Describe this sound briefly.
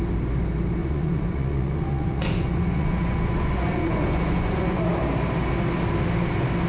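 Toronto Rocket subway car standing at a station platform, its onboard equipment giving a steady hum with a few thin tones.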